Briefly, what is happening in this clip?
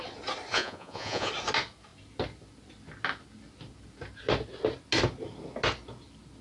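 Plastic and metal parts of a Kyocera DK-150 drum unit being handled and seated by hand: irregular clicks and knocks.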